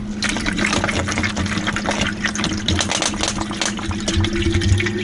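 Water glugging out of an upturned plastic water bottle into the filler neck of an aluminium radiator, topping up the cooling system. There is an irregular run of gurgles with a quick cluster about three seconds in.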